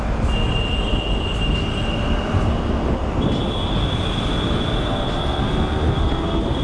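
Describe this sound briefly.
Yamaha R15 V3 motorcycle (155 cc single-cylinder) running at speed through an underpass, with heavy wind rush on the microphone.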